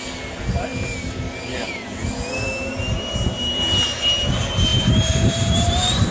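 Small turbine engine of a radio-controlled model F-16 jet spooling up for its takeoff run. Its high whine rises steadily in pitch and grows louder, with a jump in pitch near the end, over a low gusty rumble.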